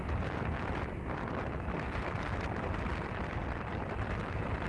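Heavy wind buffeting on a phone microphone while riding a TVS Apache RTR 160 4V motorcycle at speed, with the bike's single-cylinder engine running under load in third gear underneath. The rider says the engine is intermittently losing power ("power missing") at this point.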